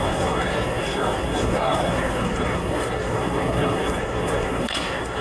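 Low ballpark crowd murmur, then a single sharp crack of a wooden baseball bat striking the ball about four and a half seconds in, sending a ground ball to shortstop.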